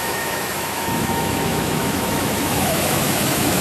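Steady rushing drone of aircraft turbine noise on an airport apron, with a thin high whine that fades out about two-thirds of the way through.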